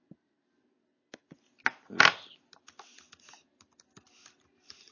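Typing and clicking on a computer keyboard, in quick irregular clicks, with a louder knock about two seconds in.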